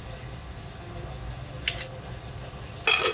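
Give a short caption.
A metal spoon clinking against a glass jar of whole-grain mustard as it scoops, and against a stainless steel mixing bowl of shredded red cabbage. There are scattered light clinks.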